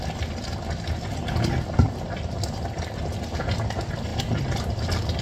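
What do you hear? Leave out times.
Chicken sinigang simmering in a little broth in a wok, stirred with two wooden spatulas.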